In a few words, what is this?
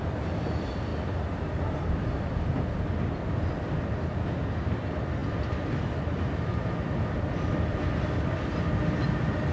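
freight train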